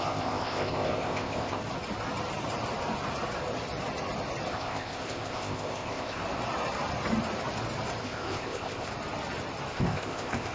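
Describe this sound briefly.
Steady mechanical running noise of a jerrycan filling line and its slat-chain conveyor.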